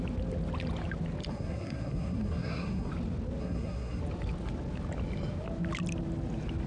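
Shallow seawater sloshing and lapping close by as a person wades and moves a hand through it, with a few light clicks.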